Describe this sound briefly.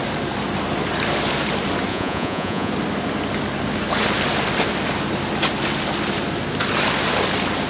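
Boat under way: water rushing and splashing along the hull over a steady low engine hum.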